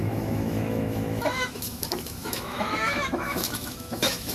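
Chickens clucking in short, repeated calls from about a second in, after a steady low hum that stops there.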